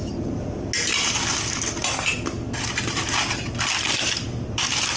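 Aluminium foil crinkling and rustling in irregular bursts as a foil wrapping is pulled open inside a stainless steel steamer basket.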